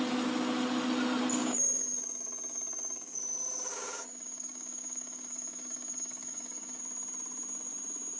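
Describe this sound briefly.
Metal lathe turning a steel shaft while the cutting tool takes a cut, running with a steady high-pitched squeal. The squeal's pitch jumps abruptly a few times.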